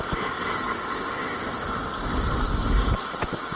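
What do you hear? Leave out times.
Kitesurf board skimming choppy water, with wind rushing over the action camera's microphone and irregular sharp knocks and slaps as the board hits the chop.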